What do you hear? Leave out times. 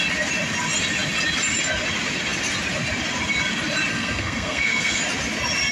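Freight train of covered hopper cars rolling steadily past, its wheels running on the rails, with brief high wheel squeals now and then.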